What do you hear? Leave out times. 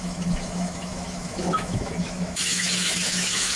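Chicken pieces sizzling in hot oil in a frying pan.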